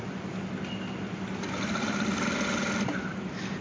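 Single-needle lockstitch ('singer') sewing machine running, stitching neck tape onto a jersey neckline, with a fast even rattle of stitches over a low motor hum. The stitching grows louder from about one and a half seconds in until about three seconds.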